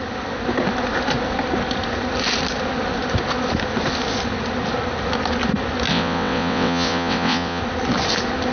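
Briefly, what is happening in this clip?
A colony of African honeybees (Apis mellifera scutellata) buzzing steadily at an open hive, with scattered sharp knocks and clicks as the wooden hive boxes are worked.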